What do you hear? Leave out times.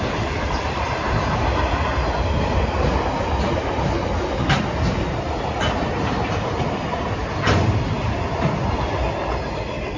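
Container freight wagons rolling past at speed.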